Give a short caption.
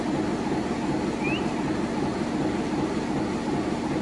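Large twin-turbo diesel engine running steadily: a dense, rapid, even firing rhythm with a steady hum underneath, holding the same speed and loudness throughout.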